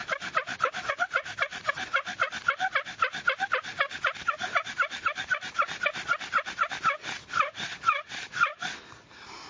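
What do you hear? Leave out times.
Bow drill fire-making: a wooden spindle is driven back and forth in a hearth board that was soaked in water. Each bow stroke gives a rhythmic squeaking rub.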